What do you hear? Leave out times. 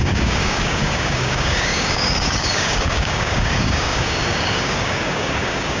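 Wind buffeting the microphone.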